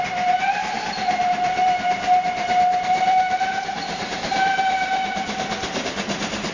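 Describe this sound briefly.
Steam locomotive approaching and growing steadily louder.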